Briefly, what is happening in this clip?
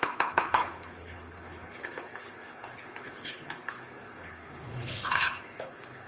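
Kitchen utensils and dishes clinking and knocking.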